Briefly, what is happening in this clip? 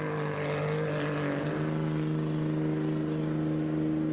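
Diesel pickup truck engine at full throttle, pulling a weight-transfer sled.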